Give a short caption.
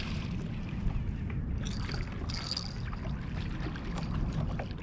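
Steady low wind and water noise around a bass boat while a hooked bass is fought.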